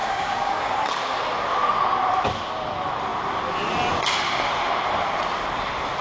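Ice hockey play on an indoor rink: a steady wash of skates on ice and arena noise, broken by a few sharp knocks of stick and puck, the loudest about two seconds in.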